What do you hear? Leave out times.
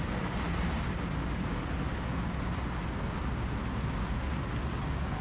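Steady rumble of traffic noise, with a few faint clinks as 5-baht coins are dropped into a BTS ticket vending machine.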